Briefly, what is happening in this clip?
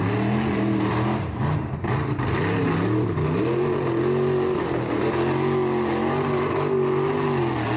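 Lifted mud trucks' engines revving hard as they drive through mud holes, the pitch climbing and dropping again and again, with a steady hiss of churned and flung mud and water over it.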